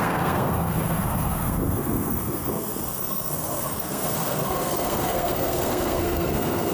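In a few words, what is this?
train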